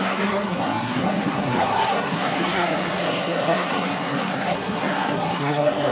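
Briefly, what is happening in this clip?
Several banger racing cars' engines running and revving together, their pitch rising and falling.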